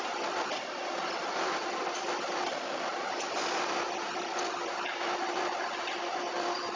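Forge-shop machinery running with a steady hum, loud and even throughout, with a few light knocks as the hot workpiece is handled on the forging hammer's anvil.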